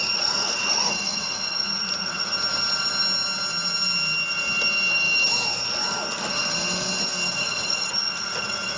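CNC router spindle running with a steady high-pitched whine while its bit cuts a groove in pine, and the axis stepper motors giving a lower hum that glides up and down in pitch every couple of seconds as the machine moves.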